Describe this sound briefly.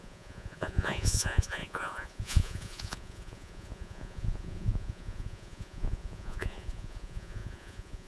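A man whispering softly, with rustling and scattered low thumps of handling.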